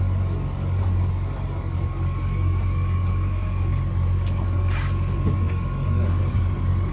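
Boat engine running steadily while the boat cruises slowly: a steady low hum with a faint constant whine above it. A brief knock sounds about four and a half seconds in.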